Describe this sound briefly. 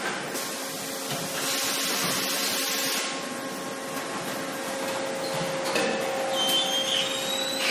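Automated solar water heater tank production machinery running.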